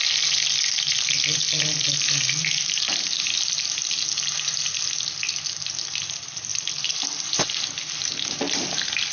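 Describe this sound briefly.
Raw banana kofta balls deep-frying in hot oil in a kadhai.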